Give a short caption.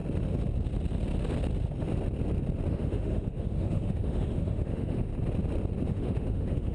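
Touring motorcycle ridden at steady road speed: a steady rush of wind on the bike-mounted microphone with the engine running underneath.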